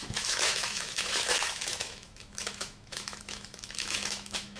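Foil wrapper of a Magic: The Gathering Double Masters booster pack crinkling and crackling as it is torn open by hand, loudest in the first two seconds, then in shorter bursts.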